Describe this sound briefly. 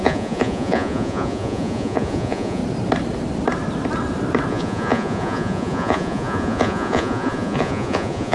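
Black woodpecker chiselling a hole into a conifer trunk.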